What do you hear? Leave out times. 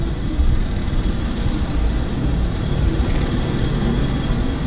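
Road and traffic noise heard from inside a moving car: a steady low rumble of engines and tyres.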